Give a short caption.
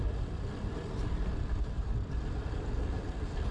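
Ride noise from a GoPro on a moving bicycle: a rough, low rumble of wind on the camera's microphone mixed with passing road traffic, with a few short clicks now and then.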